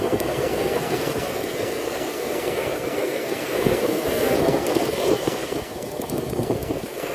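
Wind buffeting the microphone in an uneven rumble, over the steady wash of surf breaking on the beach.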